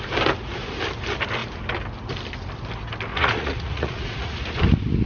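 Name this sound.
foil insulation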